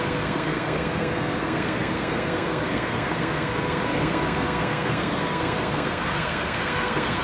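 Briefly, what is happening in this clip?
Plastic film blowing machine running: steady machine noise with a constant high whine and a low hum.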